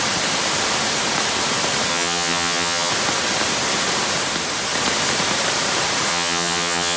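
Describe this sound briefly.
Waterfall tumbling down a tiered rock face: a steady, full rush of falling and splashing water.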